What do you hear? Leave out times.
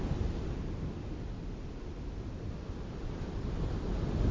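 Ocean surf washing onto a beach.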